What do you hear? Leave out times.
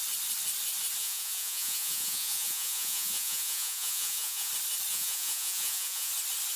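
Power drill boring into a pine disc.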